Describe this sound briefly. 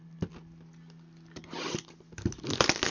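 Shrink-wrapped trading-card boxes handled on a table.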